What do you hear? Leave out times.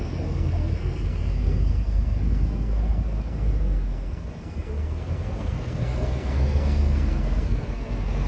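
Engine of a tourist road train running steadily as it drives through town streets, a low rumble with road noise that swells a few times.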